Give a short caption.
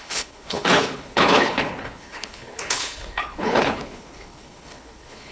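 Kitchen clatter of pots and pans being handled on a gas stove.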